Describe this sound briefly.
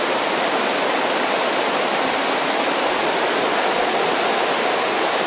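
Night jungle ambience.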